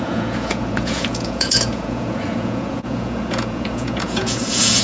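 Small metal clicks and clinks of a bicycle floor pump's hose and head being handled, the loudest a sharp click just under one and a half seconds in. A brief hiss of air about four and a half seconds in as the pump head goes onto the tubeless tire's valve to read its pressure.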